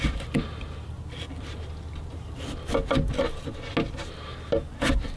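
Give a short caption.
Cooking sounds: irregular knocks and scrapes of utensils on wood and in a pan.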